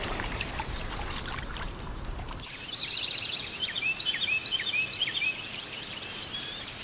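Soft, faint running-water noise for about three seconds, then it cuts off abruptly to quieter outdoor ambience with small songbirds giving short chirps and trills.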